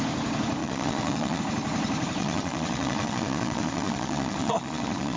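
Motor of a narrow wooden boat running steadily under way, a continuous low engine drone with a fast, even pulse.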